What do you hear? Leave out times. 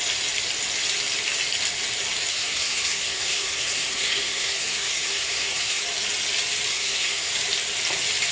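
T-bone steaks sizzling steadily on a hot ridged grill pan as butter melts on top of them, with a few light clicks of metal tongs and a spoon against the pan.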